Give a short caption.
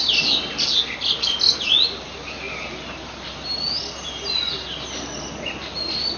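Birds chirping and singing: dense runs of short, quick, high-pitched calls that come in several bouts with brief lulls between them.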